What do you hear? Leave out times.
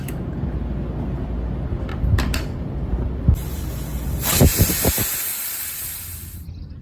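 Aluminium pressure cooker with its whistle weight on: a few light metal clicks and knocks on the lid.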